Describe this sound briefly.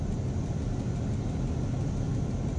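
Diesel shunting locomotive's engine running steadily, a constant low rumble heard from inside the cab as it moves slowly along the platform.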